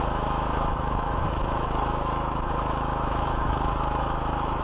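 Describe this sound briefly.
Small petrol motor-cultivator (garden tiller) engine running steadily as it works the soil.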